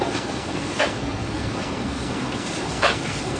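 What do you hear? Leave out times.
Steady rumbling noise inside an airport jet bridge during boarding.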